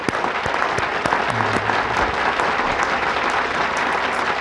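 Studio audience applauding steadily in welcome, a dense patter of many hands clapping.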